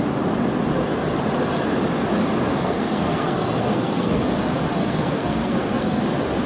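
Steady background din of a large hall full of people, with no single event standing out.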